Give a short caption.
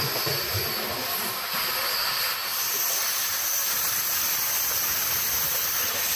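Steady running noise of a moving passenger train, heard from inside a coach, with a hiss.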